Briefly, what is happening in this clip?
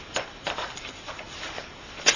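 Thin white cardboard sheets being unfolded, slid and flapped on a tabletop by hand: faint rustling and scraping with scattered sharp taps.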